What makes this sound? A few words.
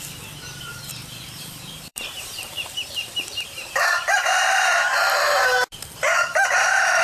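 rooster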